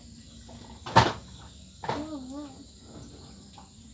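Steady high-pitched insect drone, with one sharp knock about a second in and a short wavering call about two seconds in.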